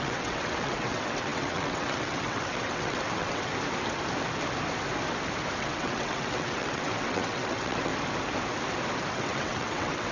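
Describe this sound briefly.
Steady rain falling on garden foliage and bare ground, an even hiss that holds level throughout.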